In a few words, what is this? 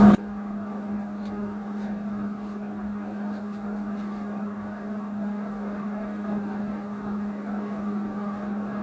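electric motor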